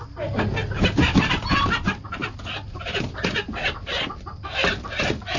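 Chickens clucking in a rapid run of short, loud calls while a hen is grabbed by hand in the coop.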